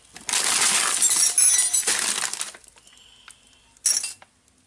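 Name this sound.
metal hardware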